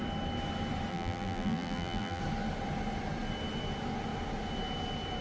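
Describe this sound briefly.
Steady hum and rush of air-conditioning and cooling fans inside a powered-up Boeing 787 flight deck, with a low rumble and two steady whining tones, one high and one lower.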